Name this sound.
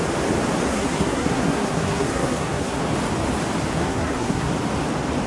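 ocean waves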